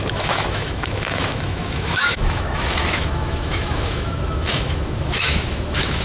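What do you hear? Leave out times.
Irregular sharp snaps and crackles, about a dozen spread unevenly, over a low rustling.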